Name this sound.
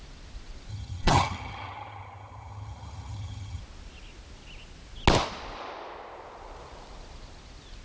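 pistol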